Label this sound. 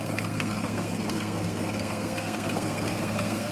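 combine harvester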